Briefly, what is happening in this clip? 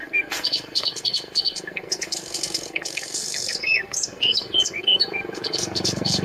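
Small birds chirping continuously in quick, repeated notes.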